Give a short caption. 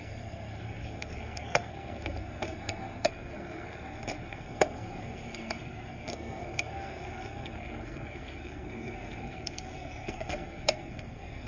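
Corratec mountain bike rolling over a dirt and gravel track: a steady rumble of tyres and wind.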